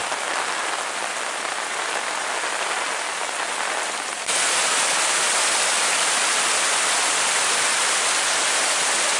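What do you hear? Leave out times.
Heavy rain falling on water and wet ground, a steady hiss.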